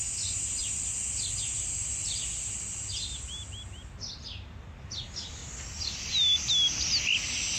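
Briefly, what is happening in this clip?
Outdoor ambience: small birds chirping now and then over a steady, high-pitched insect drone.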